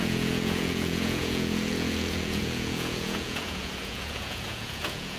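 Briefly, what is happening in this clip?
Steady rain falling on a wet road, with a motor vehicle's engine running close by.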